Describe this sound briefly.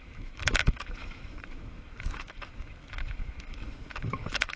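Mountain bike riding fast down a dirt singletrack: a steady rumble of tyres on dirt and rushing air, broken by frequent sharp knocks and rattles as the bike goes over bumps.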